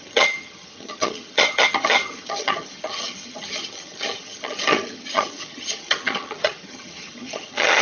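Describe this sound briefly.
Small metal clicks and scraping as a PCI sound card's bracket is fastened into a computer case's expansion slot with a screwdriver.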